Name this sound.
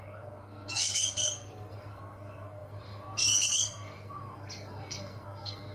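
white-eye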